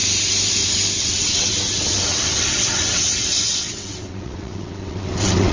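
Loud pressurized spraying hiss while a tractor tire is filled with ballast fluid. The hiss cuts off about three and a half seconds in. A small engine runs steadily underneath and grows louder near the end.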